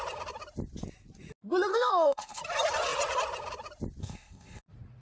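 A flock of white domestic turkeys gobbling together in a loud chorus, twice, each burst coming right after a single rising-and-falling call.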